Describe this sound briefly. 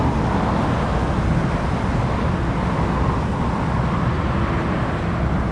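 Steady city street traffic.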